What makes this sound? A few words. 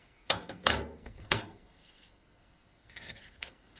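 knife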